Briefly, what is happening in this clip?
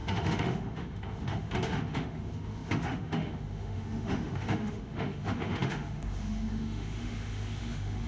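Sany SY215C excavator's diesel engine and hydraulics running steadily under load, with frequent clanks and rattles as the bucket scrapes soil and stones on a slope.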